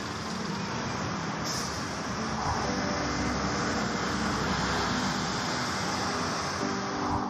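Buses and other traffic passing close by on a busy city avenue: a loud, steady rush of engine and tyre noise.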